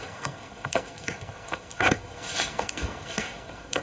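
Ignition spark snapping across the gap of a small spark plug held out of the cylinder head of a c.1950 Frog 500 spark-ignition model aero engine, as the engine is turned over by hand. It makes a run of sharp, irregular clicks, about two or three a second: a strong, healthy spark from the coil and contact-breaker ignition.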